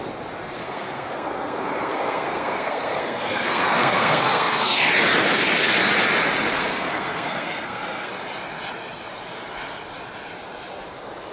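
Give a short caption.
Radio-controlled model aircraft flying two close passes.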